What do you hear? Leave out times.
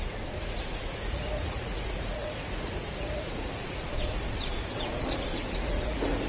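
Small songbirds giving short, high, thin chirps, scattered singly and in little clusters.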